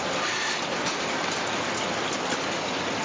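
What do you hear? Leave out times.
Conveyor machinery for plant cuttings running: a steady mechanical noise with scattered light clicks from the gripper chain and belts.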